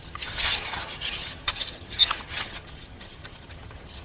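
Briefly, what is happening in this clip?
Paintbrush brushing solvent stain onto turned ash wood: faint, quick, scratchy strokes.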